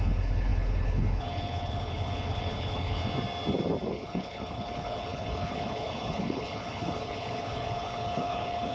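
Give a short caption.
Train sound.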